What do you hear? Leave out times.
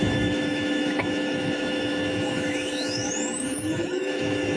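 CNC router running with a steady multi-tone whine over machine noise.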